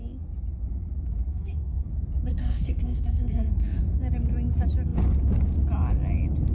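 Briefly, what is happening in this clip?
Steady low rumble of a moving car heard from inside the cabin, with a woman talking over it at times.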